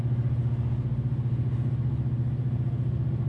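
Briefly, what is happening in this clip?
Loaded coal train running past: a steady low diesel engine hum with the rumble of the hopper wagons, slowly fading as the train draws away.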